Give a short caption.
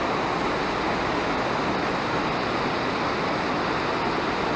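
Whitewater rushing down a river cascade.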